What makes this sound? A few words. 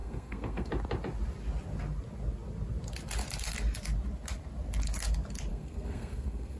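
plastic wrap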